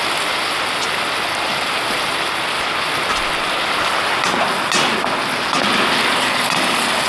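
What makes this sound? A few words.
sizzling pot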